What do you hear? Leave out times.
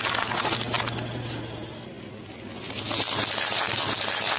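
A car tyre rolling over packaged jellies and candy tubes, crushing them.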